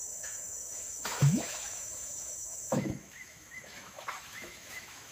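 Rainforest insects droning at a steady high pitch, with a short thump about one and a half seconds in. The drone stops about three seconds in, leaving faint repeated chirps.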